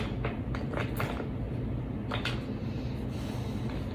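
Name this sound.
handling noise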